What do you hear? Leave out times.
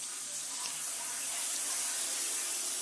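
Shower running.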